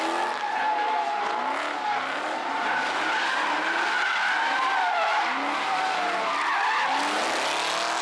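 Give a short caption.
A car drifting: tyres squealing in a long wavering tone over an engine revving up and down.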